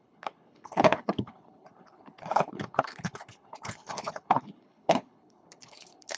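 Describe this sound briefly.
Hands opening a trading-card box and tearing into its foil wrapper: crinkling plastic and foil with scattered clicks and handling knocks in irregular bursts.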